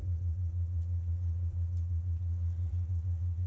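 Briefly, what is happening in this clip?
Small-block 350 V8 in a 1968 Chevrolet C20 pickup, running through long-tube headers and cherry bomb glasspack mufflers, heard from inside the cab as the truck drives.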